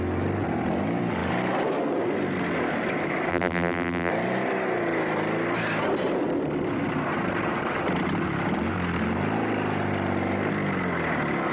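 Motor vehicle engine running steadily, its pitch swelling up and falling back several times, over a constant rushing noise.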